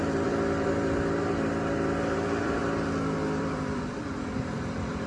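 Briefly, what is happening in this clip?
Motorboat engine running under way with a steady hum.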